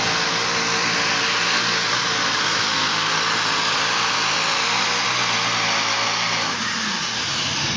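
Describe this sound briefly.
Super Stock pulling tractors' turbocharged diesel engines running hard.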